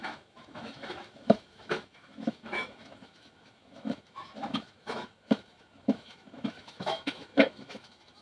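Folded craft paper handled by hand, giving irregular short rustles and crinkling taps.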